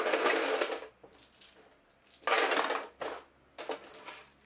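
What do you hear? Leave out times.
Small plastic game dice being scooped up by hand and dropped into a plastic box insert, clattering. Soft clicks and rattles throughout.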